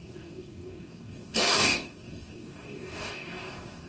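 A woman sneezing once, loudly and suddenly, about one and a half seconds in, followed a second or so later by a much fainter breathy sound.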